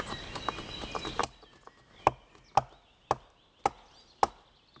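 Hatchet chopping into wood in short, sharp, regular strikes, about two a second. Under the first second and a half there is a hissy, chirping background that cuts off abruptly.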